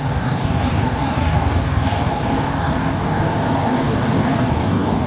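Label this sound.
vehicle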